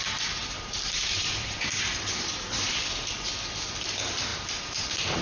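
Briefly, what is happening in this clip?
Paper rustling.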